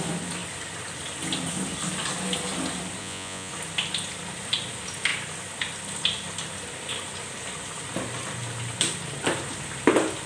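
Corn fritters deep-frying in hot oil in a wok: a steady sizzle with scattered sharp pops and crackles, a few louder ones near the end.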